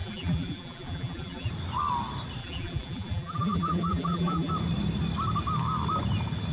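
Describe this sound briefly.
Zebra dove (perkutut) cooing.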